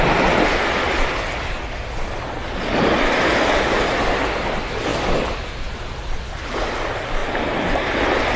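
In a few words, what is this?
ocean waves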